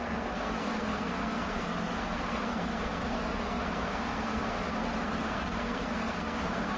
corn dryer ... 30 year old machine ... SASS on tripod ...